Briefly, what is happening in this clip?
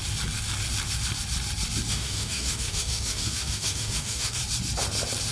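Grain being shaken through a wooden-rimmed drum sieve over a straw basket: a steady, rasping hiss with a fast, even rhythm of shakes.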